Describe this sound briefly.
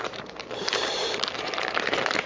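A small plastic packet being crinkled and torn open in the hands: an uneven rustle broken by many short crackles.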